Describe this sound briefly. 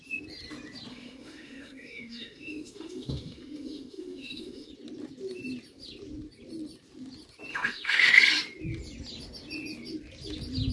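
Racing pigeons cooing in a steady throaty murmur.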